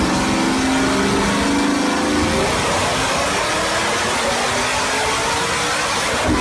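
A car engine running hard at full throttle on a chassis dynamometer. It is loud throughout, and its pitch climbs steadily over several seconds as it is run up through the revs.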